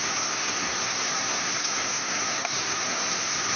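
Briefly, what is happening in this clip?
Waterfall of a rain-swollen mountain stream in strong flow: a steady, dense rush of falling water.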